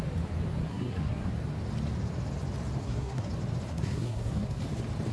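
Street ambience dominated by a steady low rumble of city traffic.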